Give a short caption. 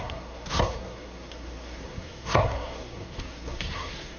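Chef's knife slicing aromatic vegetables and shallots on a cutting board: irregular knocks of the blade against the board in short runs, with brief pauses between runs.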